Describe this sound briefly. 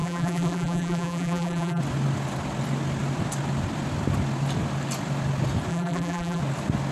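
A steady low mechanical hum with a rushing noise over it, unchanging throughout, with faint small clicks scattered on top.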